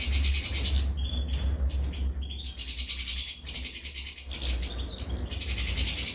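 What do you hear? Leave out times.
European goldfinches singing.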